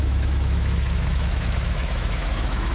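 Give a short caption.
A column of vintage farm tractors driving past one after another, their engines running in a steady low drone.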